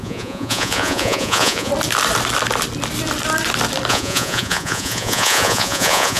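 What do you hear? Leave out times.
Trading-card mailer packaging being handled and opened by hand: irregular paper-and-plastic crinkling.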